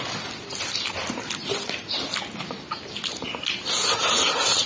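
Someone chewing and biting smoked pork intestine close to the microphone: wet mouth sounds with many small clicks and crunches.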